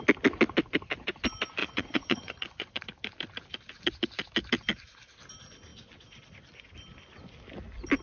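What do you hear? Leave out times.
Sheep licking coarse salt from a person's palm.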